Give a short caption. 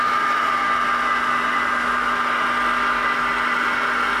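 Hornby Eurostar model's DCC sound chip playing a recorded Eurostar rounding a curve: a steady, high flange squeal over the hiss of the carriage air conditioning, growing a little louder as the model approaches.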